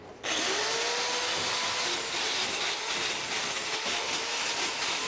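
Handheld electric angle grinder switched on a little under half a second in, spinning up and grinding metal: a loud, steady hiss over a steady motor whine. It is grinding a flat spot on the bottom of a scrap metal piece so that it makes good contact with the metal welding table.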